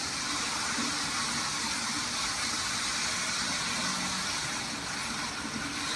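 Two Z-scale model freight trains running on their track: a faint, steady high whir and hiss from the tiny motors and wheels, easing slightly near the end.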